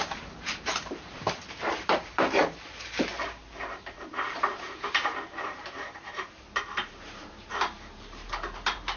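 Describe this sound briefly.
Hand work on scooter engine parts: irregular clicks, knocks and scraping of tools and metal parts being handled, with no engine running.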